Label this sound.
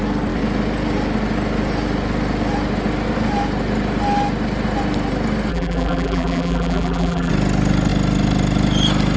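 tractor engine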